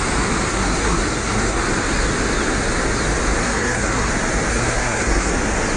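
Steady rushing of water released through a dam's open spillway gates: an even hiss that does not change.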